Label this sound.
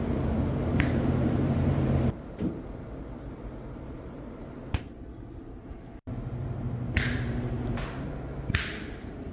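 finger snap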